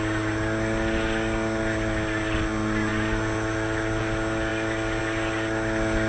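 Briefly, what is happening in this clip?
Electric outrunner motor and propeller of a model Tiger Moth biplane, heard close up from the camera mounted between the cabane struts.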